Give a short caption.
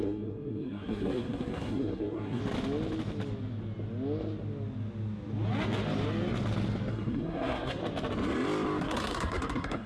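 Mercedes-AMG GT R's twin-turbo 4.0-litre V8 breathing through a decatted Fi exhaust, revved in quick repeated blips that rise and fall.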